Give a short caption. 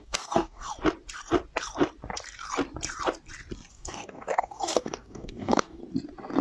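Close-miked crunching and chewing of translucent orange treats topped with blue sprinkles.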